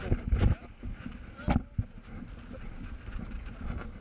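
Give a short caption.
Steady low rumble of a fire engine running.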